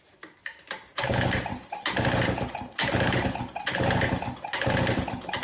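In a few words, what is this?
outboard motor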